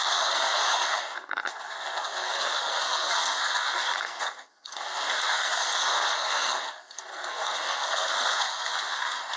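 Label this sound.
toy train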